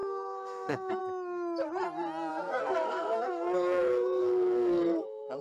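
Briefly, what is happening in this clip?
A pack of wolves howling together: several long howls overlap at different pitches, some sliding slowly down.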